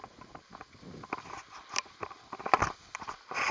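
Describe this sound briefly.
Scraping and hissing of a board or skis sliding over packed snow as the rider descends, with irregular knocks and clicks of the camera being jostled.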